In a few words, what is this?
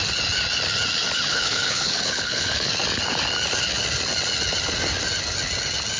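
RC truck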